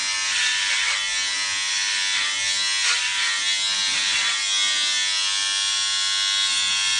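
Electric hair clippers buzzing steadily as they are run over a man's head to cut his hair, the sound swelling briefly a few times as the blade passes through the hair.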